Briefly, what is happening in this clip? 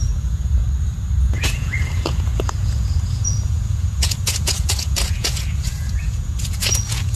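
Outdoor ambience: a steady low rumble.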